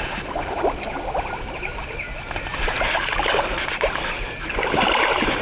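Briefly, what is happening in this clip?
Water sloshing and splashing close by, with irregular knocks and handling noise.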